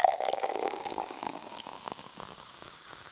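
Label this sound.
sparkling wine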